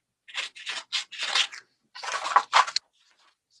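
Paper scraps rustling as they are handled and shuffled, a run of short rustles for about a second and a half, a brief pause, then a second flurry.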